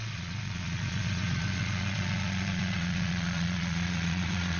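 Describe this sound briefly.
BMW S54 3.2-litre inline-six, swapped into an E30, starting for the first time.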